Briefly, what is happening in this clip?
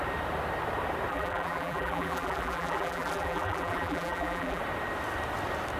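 Mil Mi-35 helicopter's twin turboshaft engines and main rotor running steadily as it lifts off into a low hover, with a thin high turbine whine over the dense rotor noise.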